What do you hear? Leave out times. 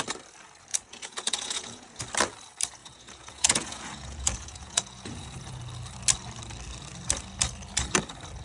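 Two Beyblade Burst spinning tops clashing in a plastic stadium, with many rapid clicks and knocks.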